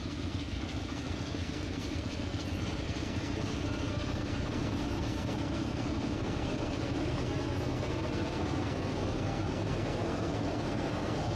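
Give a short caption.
OO gauge model trains running on the track: wheels clicking rapidly over rail joints over a steady hum as a passenger train passes.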